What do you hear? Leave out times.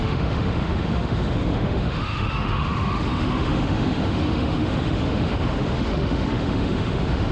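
Racing go-kart engine running hard at race speed, heard from onboard the kart.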